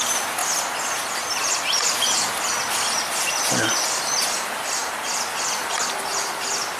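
Small birds chirping busily with quick, high-pitched calls throughout, with a sharp click about one and a half seconds in and another about five and a half seconds in.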